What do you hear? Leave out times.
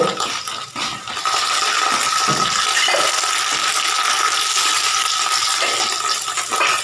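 Eggs sizzling in an oiled frying pan while a spatula scrapes and turns them, with a few clinks of the utensil on the pan.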